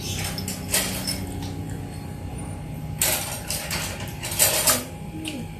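Eating by hand from a paper-and-banana-leaf food wrap: a few short crackling rustles a second or two apart, over a steady low hum.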